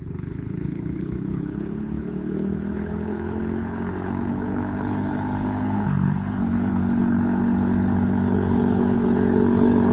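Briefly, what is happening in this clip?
Small single-cylinder 107cc Honda-style four-stroke engine on a homemade trike, running and revving.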